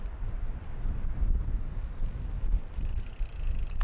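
Wind buffeting the microphone: a loud, uneven low rumble, with a faint higher hiss joining about three seconds in.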